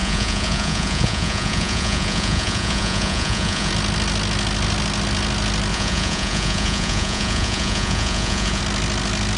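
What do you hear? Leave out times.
Steady machine drone with a constant low hum, unbroken and even in level.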